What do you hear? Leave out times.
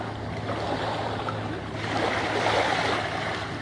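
Harbour water lapping and washing at the shore in irregular surges, with wind on the microphone, over a steady low hum.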